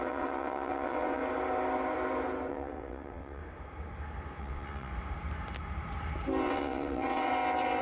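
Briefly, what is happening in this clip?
Lead locomotive's multi-note air horn, on a GE ET44AH, sounding the grade-crossing signal as the coal train nears the crossing: two long blasts, a short one and a final long one. Under it, the locomotive's diesel rumble and the rolling train grow louder as it draws close.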